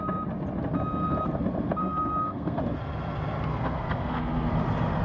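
Backup alarm of a Caterpillar D9L bulldozer beeping three times, about once a second, over the steady running of its diesel engine. The beeping stops about two and a half seconds in, and the engine keeps running.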